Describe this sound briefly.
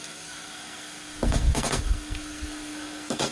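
Claw hammer driving nails into wooden boards on a wooden workbench.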